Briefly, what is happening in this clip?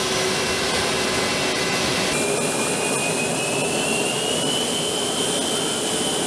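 Embraer KC-390's twin IAE V2500 turbofan engines running on the ground: a steady jet roar and hiss.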